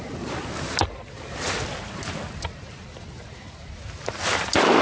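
Two shotgun shots about four seconds apart: a sharp crack about a second in, then a louder shot near the end that rings out briefly. These are follow-up shots to finish a drake.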